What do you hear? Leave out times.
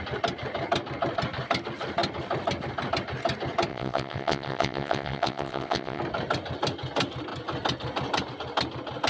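Small boat engine running steadily, with an even, rapid pulse and no change in speed.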